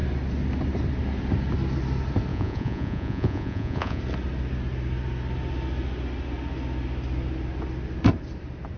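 DAF CF tipper's diesel engine idling steadily, with a light click about halfway through and two sharp knocks near the end as the toolbox lid is shut.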